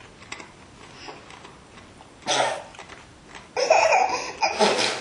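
Baby laughing in bursts: one short laugh about two seconds in, then a longer run of laughter near the end.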